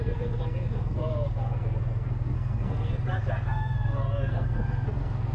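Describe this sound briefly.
Motorcycle engine of a sidecar tricycle running steadily as it cruises along, a continuous low rumble.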